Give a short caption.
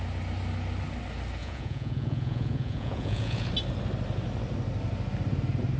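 JCB 3DX backhoe loader's diesel engine starting.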